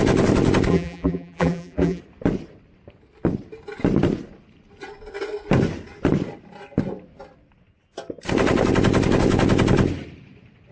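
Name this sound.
machine gun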